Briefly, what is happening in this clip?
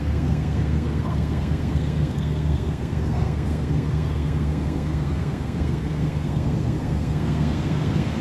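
Steady low outdoor rumble of wind on the microphone and distant traffic, with faint voices in the background.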